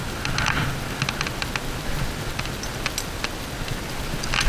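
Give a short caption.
Scattered light clicks and scrapes of a climber moving on a rock slab: hands and gear knocking and scuffing against the rock.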